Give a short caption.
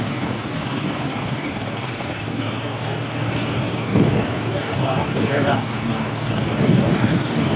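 Wind rushing over the microphone with road and engine noise from a moving motorbike, rising and falling in strength.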